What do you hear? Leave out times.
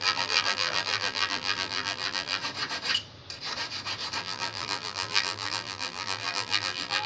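Small metal hand file rasping back and forth over a steel fishhook, filing its point and barb, in quick even strokes.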